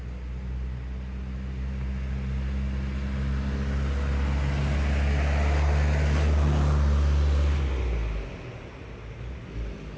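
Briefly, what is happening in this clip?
Motor vehicle engines.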